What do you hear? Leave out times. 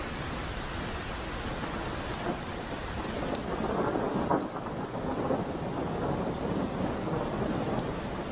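Heavy rain pouring steadily, with thunder rumbling under it.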